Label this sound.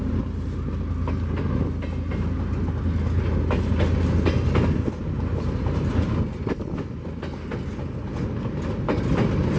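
freight train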